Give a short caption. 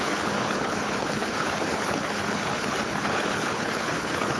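Suzuki 140 outboard motor running at a steady cruising speed on a rigid inflatable boat, with a low steady drone under wind rushing over the microphone and water noise along the hull. There are a few light knocks early on.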